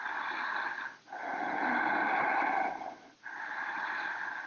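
A woman breathing slowly and audibly while holding a balancing pose: three long breaths, each a second or two, with brief pauses between them.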